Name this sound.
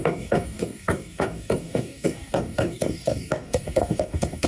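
mortar and pestle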